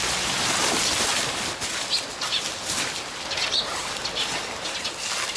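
Pop-up tent springing open: a whoosh of tent fabric about half a second in, then softer rustling as it settles on the ground.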